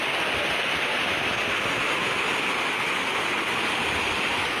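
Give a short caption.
Steady rushing of a swollen, fast-flowing flood river, an even noise without pauses.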